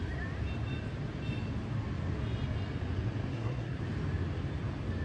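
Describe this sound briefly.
Steady hum of city traffic, mostly motorbikes and cars on a wet street, heard from high above. A few faint short high notes sound now and then.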